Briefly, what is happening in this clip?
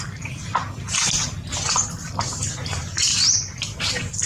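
Many short, high-pitched animal chirps and squeaks, some sliding up or down in pitch, with scattered faint clicks and rustles.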